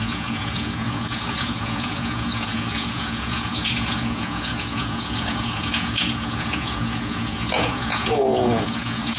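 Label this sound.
pouring drink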